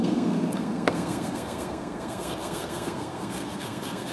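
Chalk writing on a chalkboard: faint scratching of the chalk stick across the board, with a couple of light taps in the first second.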